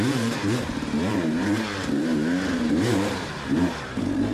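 Dirt bike engine revving up and down repeatedly as the throttle is worked, its pitch rising and falling about five times.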